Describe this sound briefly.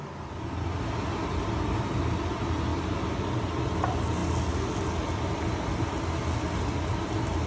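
Rempeyek batter of rice flour, peanuts and anchovies deep-frying in hot oil in a pan.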